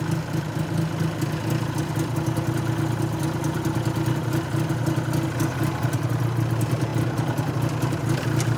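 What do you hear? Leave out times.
Polaris snowmobile's fan-cooled twin-cylinder two-stroke engine idling steadily, with the hood open.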